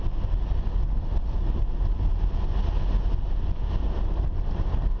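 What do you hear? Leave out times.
Steady car cabin noise while driving in heavy rain: a low road-and-engine rumble under an even wash of rain on the windscreen and wet tyres.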